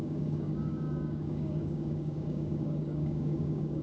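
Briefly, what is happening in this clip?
Cabin noise of a Boeing 737-700 on the ground, its CFM56-7B turbofans running at idle: a steady hum with a strong low drone, heard from inside the cabin.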